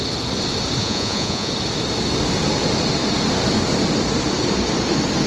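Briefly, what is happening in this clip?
Steady rushing noise of an MTR metro train in a station.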